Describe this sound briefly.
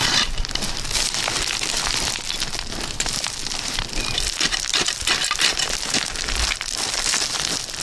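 Loose, gravelly red soil being dug with a hand tool and scraped and scooped by hand: a dense, gritty crunching and crackling of soil and small stones, with no steady rhythm.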